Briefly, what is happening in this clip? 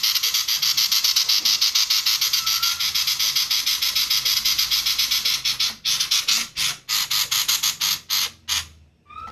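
Female sirtu songbird giving a harsh, buzzing 'konslet' chatter, coarse like a kingfisher's call.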